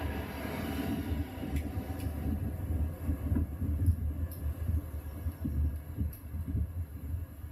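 Diesel multiple unit train running, a low, uneven rumble that grows quieter toward the end, with a few faint clicks.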